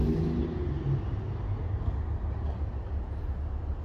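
A low, steady rumble under a faint even background hiss, easing slightly over the few seconds.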